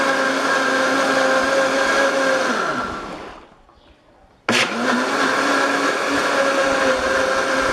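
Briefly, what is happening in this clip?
Philco 1400-watt blender motor running at full speed with an empty jar, a steady whine.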